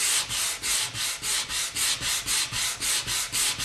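Sandpaper on a hand sanding block rubbed back and forth over a black-stained quilted maple guitar top, in quick even strokes about three a second. The sanding takes the dark stain back off the raised figure so the light wood shows against the dark.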